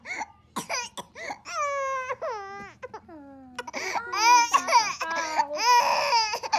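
Baby crying in repeated wails that rise and fall, with short catches of breath between them, after being startled by a balloon bursting.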